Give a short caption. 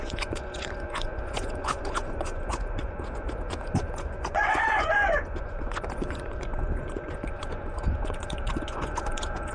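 Chewing of raw Malabar spinach (alugbati) leaves, with many small crunches and clicks.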